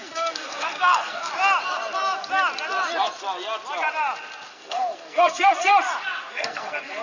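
Several men shouting across a football pitch, overlapping calls and short yells, with a loud cluster of three quick shouts about five seconds in.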